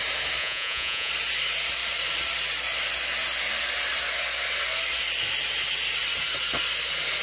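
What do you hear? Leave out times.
Steady, loud hiss with a faint low hum beneath it.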